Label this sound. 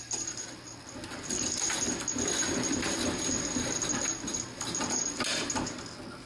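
cat wheel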